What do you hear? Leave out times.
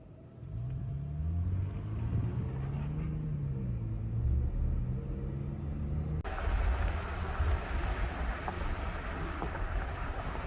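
A car engine pulling away, its pitch rising and falling through the gears.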